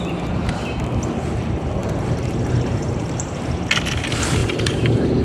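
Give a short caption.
Baitcasting reel being cranked over a steady low rumble.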